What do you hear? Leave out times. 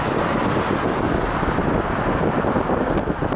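Vintage Volkswagen bus's air-cooled flat-four engine pulling up through the gears.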